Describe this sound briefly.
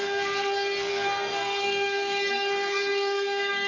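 Spindles of a twelve-spindle cylinder-engraving CNC router running, a steady high whine with overtones, holding one pitch throughout, with a faint hiss that comes and goes over it.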